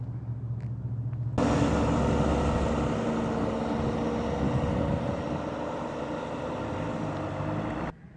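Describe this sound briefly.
A motor vehicle running close by.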